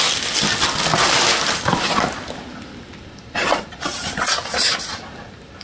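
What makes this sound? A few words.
plastic wrapping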